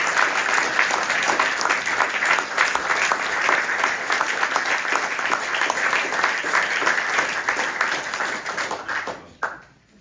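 Audience applauding, many hands clapping in a dense, even patter that dies away about nine seconds in.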